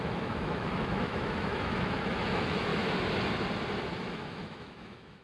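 Steady rushing noise that fades away over the last two seconds.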